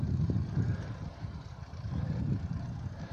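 Low, fluctuating wind rumble on the microphone and road noise of bicycle tyres on asphalt while riding a road bike uphill.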